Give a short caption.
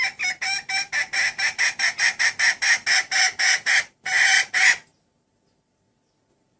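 Female red junglefowl calling.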